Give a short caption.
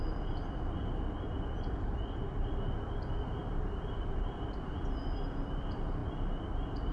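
A steady low rumbling noise runs throughout.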